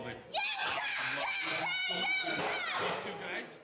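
Spectators yelling and screaming at ringside during a wrestling match, with a loud, high-pitched shriek in the middle.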